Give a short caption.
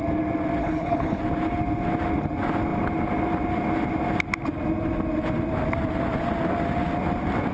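Boat motor running steadily, its pitch creeping slowly upward.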